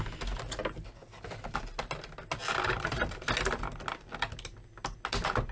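Clear plastic blister tray of an action figure being handled: irregular crinkling and small clicks, with a sharper click about five seconds in.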